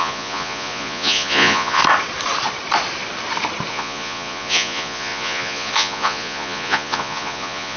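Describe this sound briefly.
Thick pages of a hardbound photo book being turned by hand: short paper rustles and light clicks.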